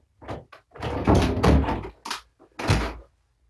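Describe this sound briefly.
Repeated knocks, thuds and clattering of objects being handled and moved about in a small room.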